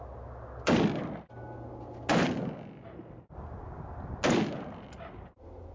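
AR-15 rifle firing single shots: three sharp cracks about a second and a half to two seconds apart, each trailing off in a short echo, with a fourth shot at the very end.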